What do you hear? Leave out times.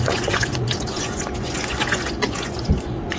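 A spoon stirring a wet mung bean and flour batter in a metal bowl: soft wet squishing with scattered clicks of the spoon on the bowl.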